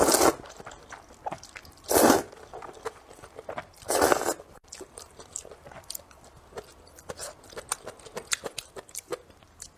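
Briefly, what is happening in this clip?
Close-up eating sounds of a person eating a bowl of rice noodles with spicy meat: steady chewing and small wet mouth clicks.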